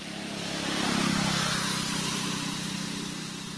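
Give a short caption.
A motor vehicle passing by.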